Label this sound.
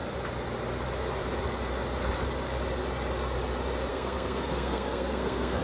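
backhoe loader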